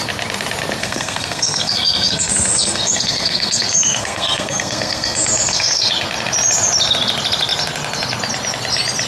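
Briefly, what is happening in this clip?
Small songbirds singing and calling together: a dense mix of high chirps and quick trills over a steady background hiss.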